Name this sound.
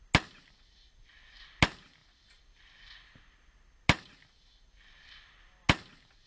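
rifle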